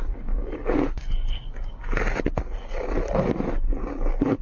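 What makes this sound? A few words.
ice chewing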